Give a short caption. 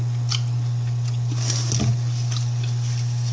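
A person chewing and biting food close to the microphone.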